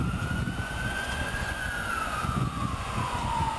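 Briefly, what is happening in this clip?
Emergency vehicle siren on a slow wail.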